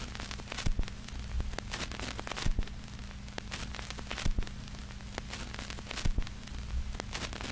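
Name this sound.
crackle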